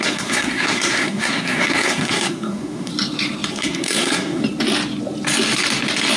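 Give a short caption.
Crinkling of a plastic potato-skins snack-chip bag as a hand reaches in, mixed with crunching as the chips are bitten and chewed, in irregular crackles and clicks throughout.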